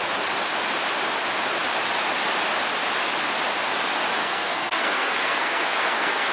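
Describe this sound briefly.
Rushing water of a river cascade, a steady even rush with no breaks.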